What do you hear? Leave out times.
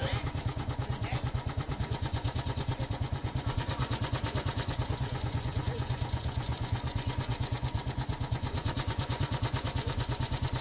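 Royal Enfield single-cylinder motorcycle engine idling steadily.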